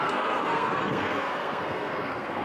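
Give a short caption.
Steady rush of wind buffeting the microphone while moving at driving speed, with no distinct engine tone.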